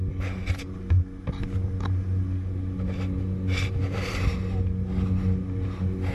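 Steady drone of a Twin Otter's turboprop engines heard inside the cabin, with several brief rushes of fabric rubbing and jumpers' gear brushing against the camera.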